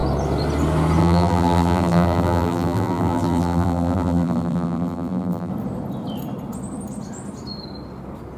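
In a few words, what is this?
vehicle engine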